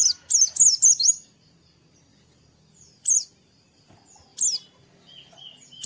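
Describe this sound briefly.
White-eye (pleci) singing.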